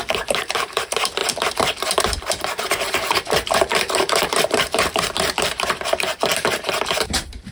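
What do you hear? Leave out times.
A wooden-handled whisk beating pancake batter in an enamel bowl.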